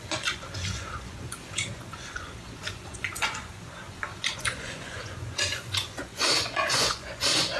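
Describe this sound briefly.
Chopsticks and a metal fork clinking and scraping against a saucepan as pasta is eaten straight from the pan.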